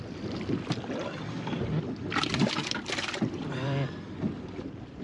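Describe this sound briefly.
Wind buffeting the microphone and choppy water lapping at the hull of a small drifting boat.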